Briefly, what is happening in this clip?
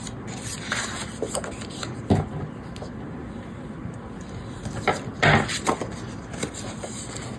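Hands scoring and folding a small piece of cardstock to form a narrow gusset: soft paper scrapes and rustles.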